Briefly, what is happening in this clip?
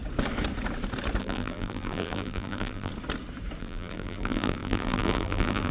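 Mountain bike moving over a rough dirt trail: a steady crunching noise from the tyres on dirt and gravel, broken by many small clicks and knocks.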